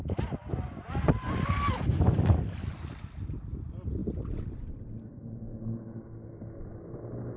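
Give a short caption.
Proboat Blackjack 29 RC catamaran's brushless electric motor whining at speed on a 6S lipo.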